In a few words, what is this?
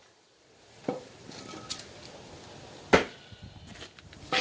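knocking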